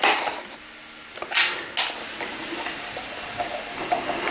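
A few small clicks and scrapes of a screwdriver on the battery's terminal screws as they are checked for tightness, one near the start and two sharper ones around the middle, then faint handling noise.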